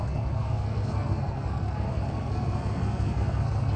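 Fishing boat's engine running steadily at low trolling speed, a constant low rumble with the hiss of wind and water over it.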